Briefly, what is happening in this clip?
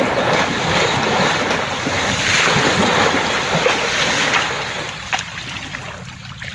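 Asian elephant splashing and wading in shallow floodwater, the water sloshing and churning.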